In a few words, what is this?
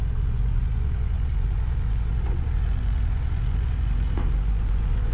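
backhoe engine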